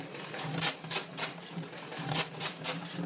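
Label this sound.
diesel engine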